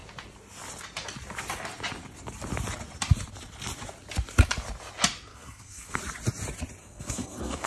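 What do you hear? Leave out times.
Irregular rustling, rubbing and soft knocks as a dog coat is pulled onto a large dog by hand. The phone is pressed against fabric and fur, adding close handling noise.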